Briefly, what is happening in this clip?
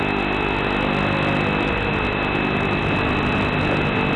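Brushless motors and propellers of a ZMR-250 FPV quadcopter buzzing, picked up lo-fi through the onboard camera's audio over the analog video link. The pitch wavers up and down with throttle, a steady high whine sits over it, and the sound briefly drops out a little past the three-quarter mark.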